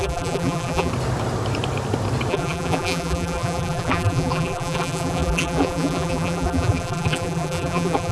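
A person chewing a mouthful of roasted potato, with faint clicks of a metal fork in a plastic meal tray and one sharp click near the end, over a steady low background hum.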